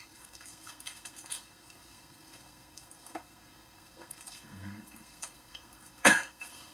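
Small clicks and smacks of people chewing burgers and fries, with a brief low hum about four and a half seconds in. Near the end comes a single sudden, loud cough.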